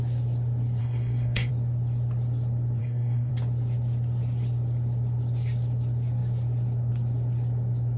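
Hands rubbing and patting skin cream over a freshly shaved face and neck: faint scattered skin slaps and clicks, the sharpest about a second in, over a steady low hum.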